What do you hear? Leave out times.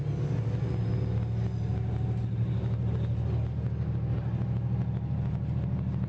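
KiHa 185-series diesel railcar's engine running under power as the train pulls away, heard inside the passenger cabin: a steady low drone whose pitch rises slowly.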